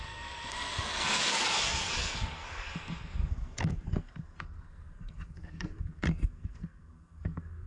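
Electric RC car (Tamiya MF-01X chassis on a 2S battery) speeding past on a flat-out top-speed run: its motor whine rises, peaks and drops in pitch as it passes about a second in. Several sharp knocks follow.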